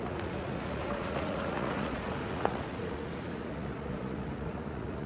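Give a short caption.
A small hatchback car driving up over a gravel lot and stopping.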